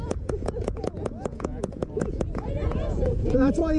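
A fast run of sharp, evenly spaced claps, about six a second, for the first two and a half seconds, with voices under them, then shouting voices near the end.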